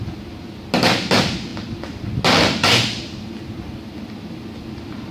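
Short scraping, rustling swipes of vinyl wrap film being worked onto a race car's body panel. They come as two quick pairs, one about a second in and one about two and a half seconds in.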